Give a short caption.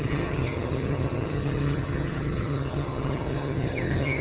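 A small engine running steadily.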